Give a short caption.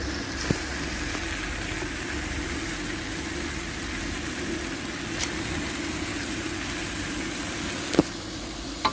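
Rice noodles, egg and bean sprouts sizzling as they are stir-fried for pad thai in a wok over a gas burner. A wooden spatula scrapes and knocks against the wok, with a few sharp knocks.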